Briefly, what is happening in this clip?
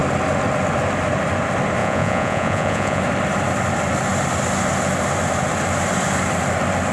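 Bizon Z056 combine harvester's six-cylinder SW-400 diesel engine running steadily under load while the combine threshes standing grain.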